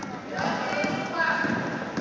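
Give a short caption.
Indoor basketball game in a gym: a basketball being dribbled on the hardwood floor.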